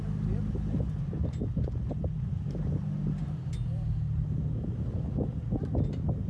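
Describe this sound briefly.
Jeep Wrangler TJ engine running at low revs as it crawls over rock ledges, with scattered knocks and crunches from the tyres and chassis on stone.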